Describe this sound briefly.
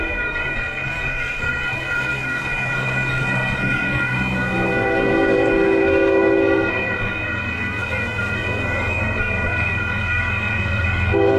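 Freight train's horn sounding the grade-crossing signal.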